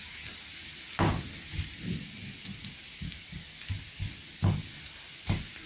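Hands patting, lifting and pressing a thin sheet of dough in a nonstick frying pan: faint soft taps and knocks against the dough and pan, the sharpest about a second in and two more later on, over a steady faint hiss.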